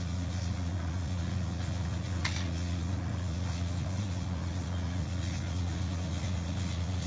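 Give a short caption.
Engine of a self-propelled automatic brick-making machine running steadily as it creeps along laying rows of green clay bricks, a low even hum.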